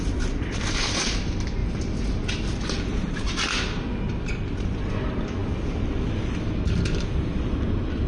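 Rearview mirrors being unwrapped and handled: two short bursts of plastic rustling, with a few light clicks and taps of the mirror stems.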